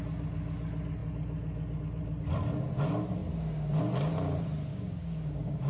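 2005 GMC Yukon Denali's 6.0-litre LS V8 through a true dual exhaust with a Flowmaster Super 10 muffler, idling steadily. About two seconds in, it is blipped on the throttle several times in quick succession, each rev rising and dropping back to idle.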